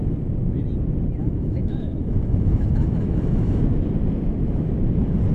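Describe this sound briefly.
Wind buffeting the microphone of a camera on a tandem paraglider in flight.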